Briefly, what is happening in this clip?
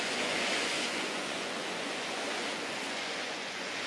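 Sea waves breaking and washing on a pebble beach, with wind buffeting the microphone.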